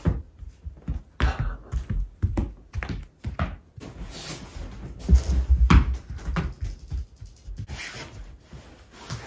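Scattered light knocks, taps and soft rustles in a small room, irregular and uneven in strength, with a few louder thumps about five and a half seconds in.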